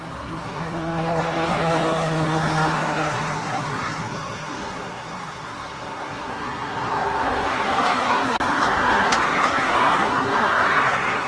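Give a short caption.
Two cars passing one after the other, each a swell of tyre and engine noise that rises and fades; the first carries a steady low engine hum.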